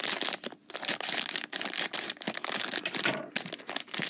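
Shiny plastic blind bag crinkling and crackling in the hands as it is torn open, a dense run of crackles with a couple of short pauses.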